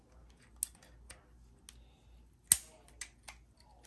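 Small scattered clicks and taps of plastic and metal as the Glock 22's Hogue grip and magwell flare are handled and worked with a small metal tool, with one sharper click about two and a half seconds in.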